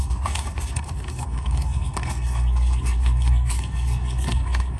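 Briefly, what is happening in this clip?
Birds chirping over a steady low hum, with scattered sharp clicks and knocks.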